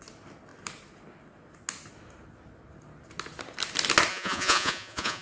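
Sealed plastic packaging pouch crinkling as it is handled and opened: a few single crackles at first, then a dense burst of crinkling from about three and a half seconds in.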